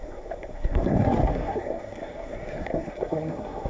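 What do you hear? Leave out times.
Swimming-pool water heard underwater: muffled gurgling and rushing of bubbles and swimmers' movements, with a few sharp clicks.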